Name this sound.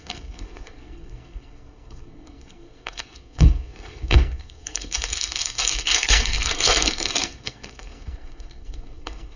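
card pack wrapper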